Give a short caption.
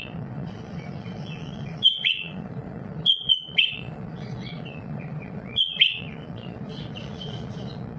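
Caged cucak ijo mini (a green leafbird) calling.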